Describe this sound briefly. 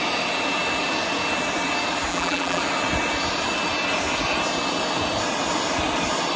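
Electric leaf blower running steadily: a constant rush of air with a faint, high motor whine.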